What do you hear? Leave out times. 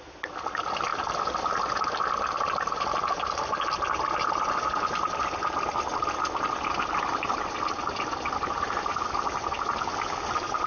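Water heating in a lidded metal camping pot over a small wood fire, with a steady hiss and bubbling.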